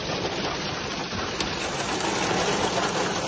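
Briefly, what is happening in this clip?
Heavy hailstorm: hailstones and rain pelting open desert ground, a dense steady hiss scattered with many small sharp ticks of hail striking.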